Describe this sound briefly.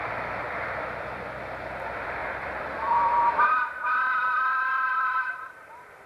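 Steam locomotive whistle blowing.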